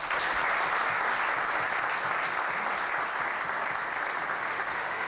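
Loud applause from an audience in a hall, starting abruptly and tapering off near the end.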